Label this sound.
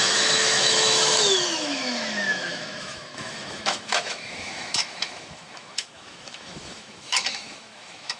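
electric motor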